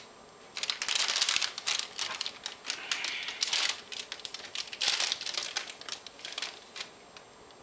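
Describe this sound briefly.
A plastic bag and cloth crinkling and rustling as proofed bread dough is unwrapped and turned out onto a wooden peel.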